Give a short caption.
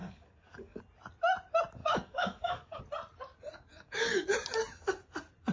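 A person laughing in repeated choppy bursts.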